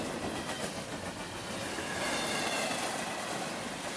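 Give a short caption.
Freight train of CSX intermodal well cars rolling past, its wheels clattering steadily over the rail joints. Wavering high wheel squeals rise and fade several times along the way.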